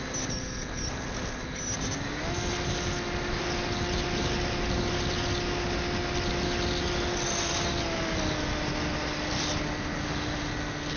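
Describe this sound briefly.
Radio-controlled model plane's motor and propeller heard from on board, a steady hum over rushing wind.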